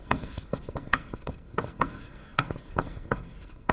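Chalk writing on a blackboard: an irregular string of sharp taps and short scratchy strokes as the chalk forms letters.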